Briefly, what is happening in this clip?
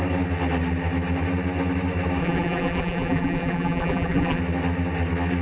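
Quadcopter's electric motors and propellers whirring, heard from a camera mounted on the craft. The pitch wavers and dips briefly a few times as the throttle is adjusted in flight.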